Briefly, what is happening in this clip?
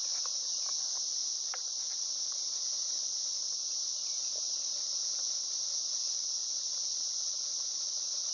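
A steady insect chorus, an even high-pitched buzz that doesn't let up, with a few faint ticks under it.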